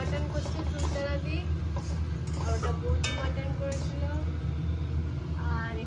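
A loud, steady low rumble runs under several people talking in the background. A metal spoon stirs in a steel kadai, with a sharp click a little over three seconds in.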